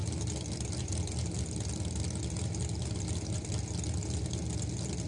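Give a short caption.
Two dragsters' engines idling loudly at the starting line.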